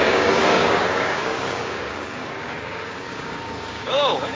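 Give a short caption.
Off-road motorcycle engines running loud as a group of bikes sets off.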